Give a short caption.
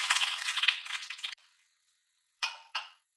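Kitchen sounds at a glass pot of water on a cooktop.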